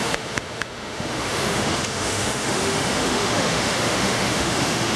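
Steady rushing of a waterfall, growing a little louder after about a second, with a few brief clicks near the start.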